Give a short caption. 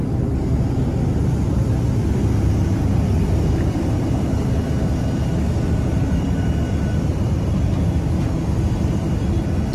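Steady, loud roar of jet aircraft noise on an airport apron.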